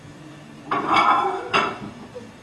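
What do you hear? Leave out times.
A dish bowl being taken out of a microwave.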